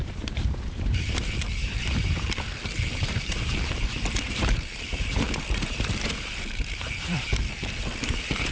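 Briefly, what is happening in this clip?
YT Capra enduro mountain bike riding down a dirt forest trail: a continuous rumble of tyres over the ground, with the bike's frame and chain rattling and clicking and the rear hub ticking as it coasts.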